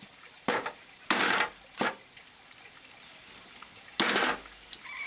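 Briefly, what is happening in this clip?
Cleaver chopping a cooked whole chicken on a wooden chopping block: about eight irregular chops.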